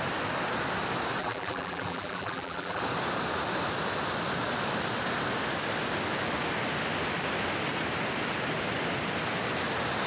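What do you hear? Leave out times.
Rushing water of a waterfall and rapids pouring over rock ledges.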